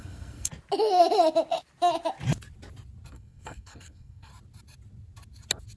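A felt-tip marker squeaking on the drawing board in a wavering squeal that lasts about a second and a half, then faint scratchy ticks as it keeps drawing.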